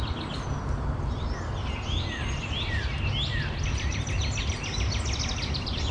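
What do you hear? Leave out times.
Small wild birds chirping and singing almost continuously over a steady low outdoor rumble.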